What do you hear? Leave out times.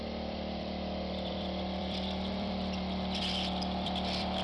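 Twin-turbo Chevrolet S-10 pickup doing a burnout: the engine held steady at high revs while the rear tyres spin and squeal.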